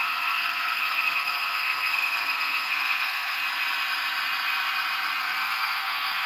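Zimo sound decoder in a Hornby OO gauge Class 67 model locomotive playing a recorded Class 67 diesel (EMD 710 two-stroke V12) working under power, heard through the model's small speaker, which leaves the sound thin with almost no bass. A whine rises slowly in pitch as the locomotive gathers speed.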